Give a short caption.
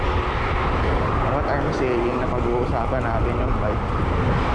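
Heavy wind rumble on the microphone while riding a road bike at speed.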